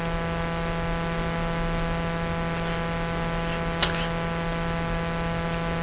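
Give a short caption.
Steady buzzing hum made of many even tones.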